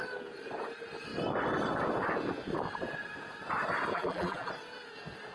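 Racerstar BR2205 2600KV brushless quadcopter motors with 5-inch two-blade props running with a steady whine. There are loud rushes of propeller wash at the start, about one and a half seconds in and about three and a half seconds in, as the throttle is pushed while the quad strains under a load it cannot lift.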